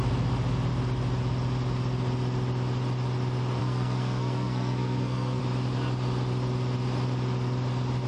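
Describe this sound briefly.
Six-cylinder piston engine of a Piper PA-32 Cherokee Six catching on start-up and settling into a steady run, heard from inside the cockpit.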